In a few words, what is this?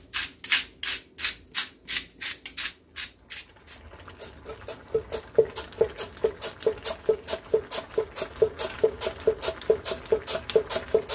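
kitchen utensil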